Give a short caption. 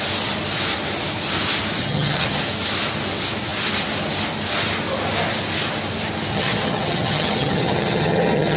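Cloth wiping chalk off a blackboard.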